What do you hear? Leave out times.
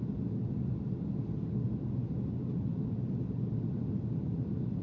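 Steady low rumble inside the cabin of an Airbus A330-200 airliner in flight, the mixed noise of its jet engines and the air rushing past the fuselage.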